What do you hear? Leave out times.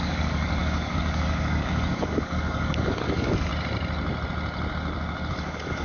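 Farm tractor engine running steadily with a low hum while it pulls a loaded cart.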